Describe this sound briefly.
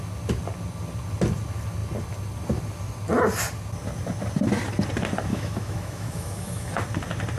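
Boxer puppies playing on carpet: scattered soft taps, knocks and scuffles of paws and bodies.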